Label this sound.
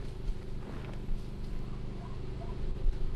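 motor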